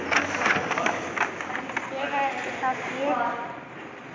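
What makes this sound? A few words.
paper bag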